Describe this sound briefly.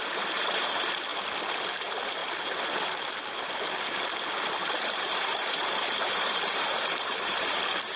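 Small stream babbling over a low step of rocks, a steady rush of flowing water.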